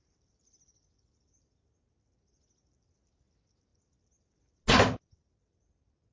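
A single loud, sharp shot about five seconds in. Faint high insect chirring runs underneath.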